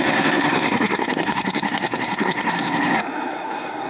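A wood lathe's turning tool cutting into a Chinese puzzle ball held in a cone chuck, making a rapid, even rhythmic chatter with a high whine. It stops suddenly about three seconds in, and the lathe runs on with a quieter steady hum.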